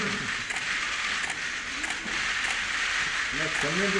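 Murmur of many voices from the press pack at a photo call, with a handful of camera shutter clicks scattered through it; one man's voice starts calling out near the end.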